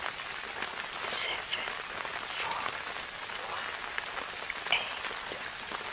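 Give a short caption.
Steady rain ambience, a relaxation sound bed, with a few brief sharper high-pitched drops or splashes standing out.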